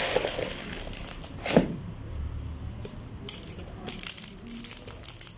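Potting mix being scooped with a small plastic pot and poured into a larger plastic pot, with plastic crinkling and gritty rustling, and one sharp knock just under one and a half seconds in.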